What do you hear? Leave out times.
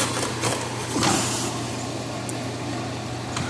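A few faint clicks and taps of needle-nose pliers and wire connectors being pushed onto circuit board terminals, over a steady low hum.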